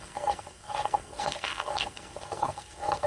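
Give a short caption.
Pan head screw being turned by hand with a screwdriver through a steel Lazy Susan plate into MDF.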